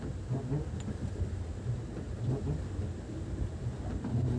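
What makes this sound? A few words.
rain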